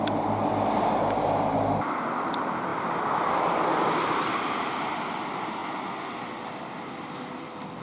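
A vehicle engine running with a steady low hum. After an abrupt change about one and a half seconds in, road traffic noise swells and then slowly fades as vehicles pass.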